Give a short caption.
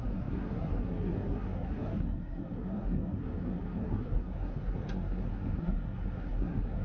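Steady road noise of a car driving at highway speed, heard from inside the cabin: a continuous low rumble of tyres and engine.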